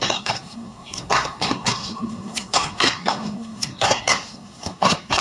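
Tarot cards being shuffled by hand: an irregular run of short snaps and clicks.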